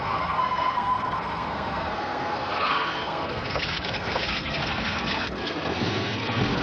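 A car driving fast on a highway: steady engine and road noise, turning rougher and gritty about halfway through as the tyres skid.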